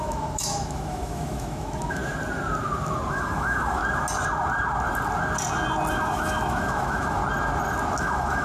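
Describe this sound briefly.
Emergency siren.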